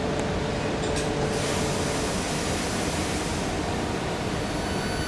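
Electric multiple unit train standing at the platform, its equipment giving a steady hum and hiss. A faint steady tone in it stops about two seconds in.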